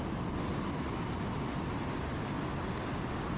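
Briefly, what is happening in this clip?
Ocean surf rushing steadily on a beach, mixed with wind noise on the microphone.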